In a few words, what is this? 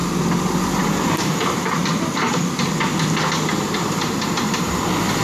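backhoe loader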